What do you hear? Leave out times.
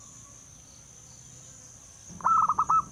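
Wild zebra dove (perkutut) cooing.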